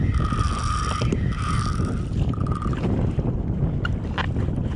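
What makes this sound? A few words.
fishing reel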